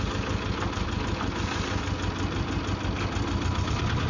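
Wheel loader's engine running steadily at low revs while the bucket is tipped, a little louder near the end.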